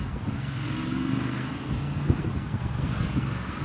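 Outdoor background noise: wind on the microphone over a steady low rumble, with a few faint knocks about halfway through.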